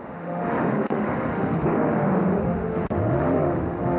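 A film soundtrack of a vehicle engine running under heavy noise, its pitch shifting in the middle, with two brief dropouts at edits.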